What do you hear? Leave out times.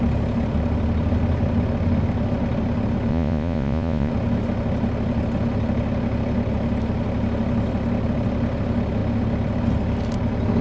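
Caterpillar C13 diesel engine of an MCI D4500CL coach, heard from inside the bus, running steadily.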